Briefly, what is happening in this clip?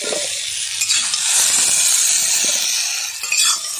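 Yam cubes frying in hot oil in a cast-iron wok.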